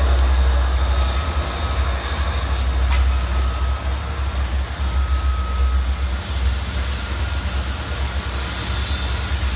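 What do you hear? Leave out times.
Diesel-electric passenger trains passing, with a steady low engine and wheel rumble.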